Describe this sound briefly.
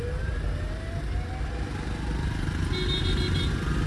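Steady low rumble of a car driving in city traffic.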